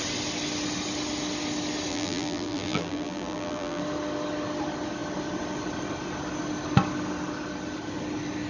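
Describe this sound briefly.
Francis Shaw K1 intermix mixer running empty in its automatic mixing cycle, a steady machine hum with a constant tone.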